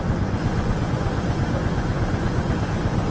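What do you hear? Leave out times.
Vehicle engine idling: a steady low rumble that does not change.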